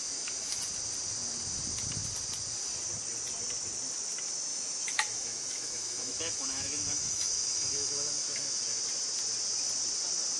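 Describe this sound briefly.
A steady, high-pitched insect chorus, a continuous shrill drone, with a few scattered sharp clicks or knocks.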